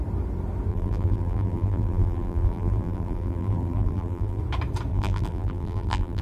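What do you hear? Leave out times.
Eating sounds from a boxed rice meal eaten by hand.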